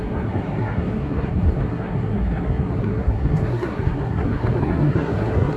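Empty coal hopper cars rolling past at speed: a steady rumble of wheels on the rails, with a few faint clicks.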